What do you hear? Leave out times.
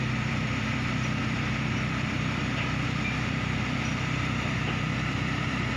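Heavy diesel engine of a crawler crane running steadily while it works its hook.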